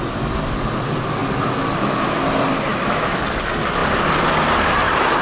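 Street traffic, with a motor vehicle passing close by: its noise builds to a peak about three and a half to four and a half seconds in and eases off near the end.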